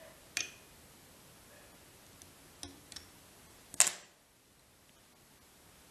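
A handful of small, sharp metallic clicks from fly-tying tools at the vise as a whip-finish knot is finished off and the thread is cut, the loudest a crisp snip about four seconds in.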